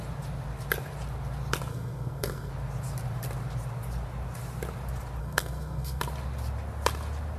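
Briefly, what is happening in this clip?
Pickleball paddles striking a plastic ball in a rally.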